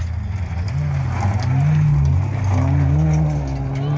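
Rally car engine revving hard, its pitch climbing and dropping several times as it accelerates and shifts, with tyres on loose gravel.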